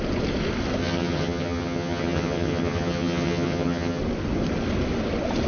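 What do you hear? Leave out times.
Small waves lapping on a beach: a steady, low wash of water noise.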